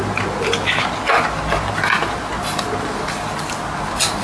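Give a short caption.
Scattered small clicks, snaps and rustles of a printed card pullback toy car kit being put together by hand, as pieces are pressed out of their card sheet and fitted onto the body.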